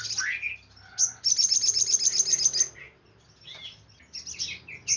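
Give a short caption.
Caged sunbird singing: about ten bursts of high, rapid, buzzy twittering trills, several ending in a falling sweep.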